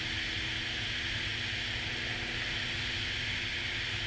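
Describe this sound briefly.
Snowmobile engine running steadily at riding speed.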